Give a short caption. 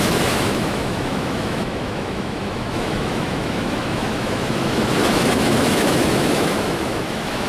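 Ocean surf breaking on a rocky shore.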